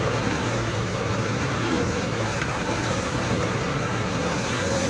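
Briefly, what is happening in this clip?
Old truck's engine running under load, heard from inside the cab while driving a rough, muddy off-road track.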